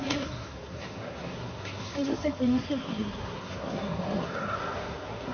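Soft, intermittent voices with a few light clicks of metal utensils at the grill near the start, over a faint steady hiss.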